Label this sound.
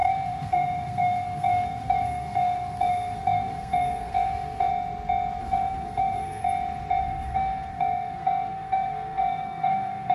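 level crossing bell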